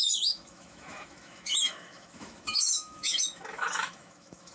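A parrot giving several short, high-pitched squawks in a row.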